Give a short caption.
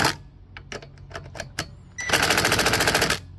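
Cordless impact driver running in the valve cover bolts on a small overhead-valve engine.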